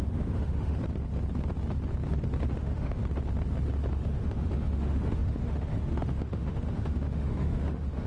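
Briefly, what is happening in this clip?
Ercoupe's piston engine and propeller droning steadily in cruise flight, heard inside the cockpit with a rush of wind over the microphone.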